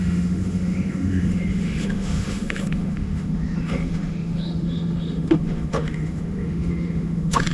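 Outdoor lake ambience: a few short bird chirps and faint water sloshing over a steady low hum, with two sharp clicks, one about five and a half seconds in and one about seven and a half seconds in.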